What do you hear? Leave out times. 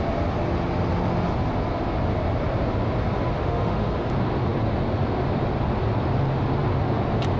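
BMW E92 M3's naturally aspirated 4.0-litre V8 under way.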